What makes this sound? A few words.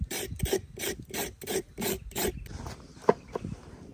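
knife chopping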